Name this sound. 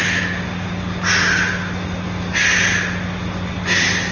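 breathing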